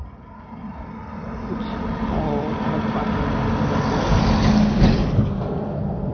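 A road vehicle passes on the highway: engine and tyre noise builds over about four seconds, is loudest about four and a half seconds in, then fades away.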